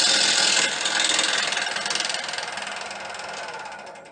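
Bowl gouge cutting a spinning natural-edge Itín wood bowl blank on a wood lathe: a loud, hissing cut with a rapid rattling tick each time the uneven rim strikes the tool. It fades steadily from about a second in, the ticks slowing as the lathe spins down, and dies away at the end.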